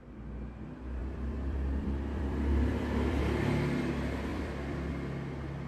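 A motor vehicle passing by, its engine and road noise swelling to a peak about three to four seconds in and then fading away.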